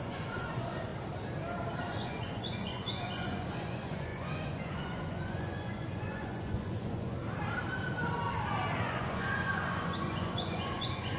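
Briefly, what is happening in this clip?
Outdoor summer ambience: a steady, high-pitched drone of insects with birds calling several times in short chirping phrases.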